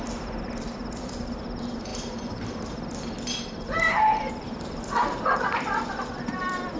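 A woman whimpering and crying out in distress: a few short, strained wavering cries starting about halfway through, over a low steady hum.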